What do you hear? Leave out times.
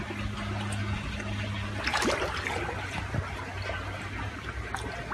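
Pond water trickling steadily.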